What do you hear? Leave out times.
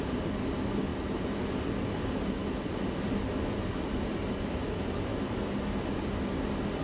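Steady flight-deck noise of a Boeing 757-300 in flight: airflow and engine noise with a constant low hum.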